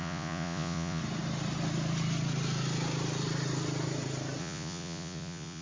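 A motor scooter driving past on the road, its engine hum swelling to a peak about two to three seconds in and then fading away.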